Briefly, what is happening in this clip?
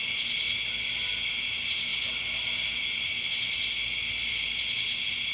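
Crickets chirping in a steady, high-pitched chorus with a fine, even pulsing.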